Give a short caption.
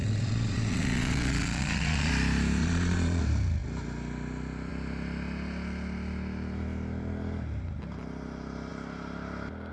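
Adventure motorcycle engines accelerating past on the road.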